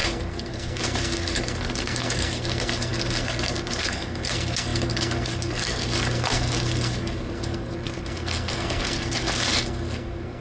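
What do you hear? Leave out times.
Packaging being handled and rustled.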